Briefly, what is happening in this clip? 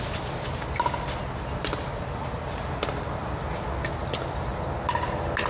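A pickleball rally.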